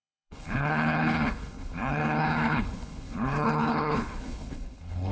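Cow mooing four times in quick succession, each moo about a second long. The first three are alike, rising and then falling in pitch; the fourth is lower and cuts off abruptly.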